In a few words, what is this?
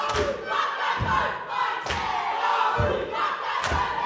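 crowd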